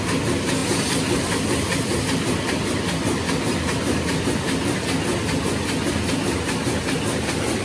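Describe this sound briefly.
DAKIOU double-head paper hamburger-box forming machine running at production speed, set to 150 boxes a minute: a steady, rapid mechanical clatter.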